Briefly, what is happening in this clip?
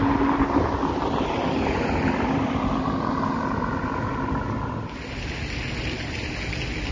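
Outdoor city ambience.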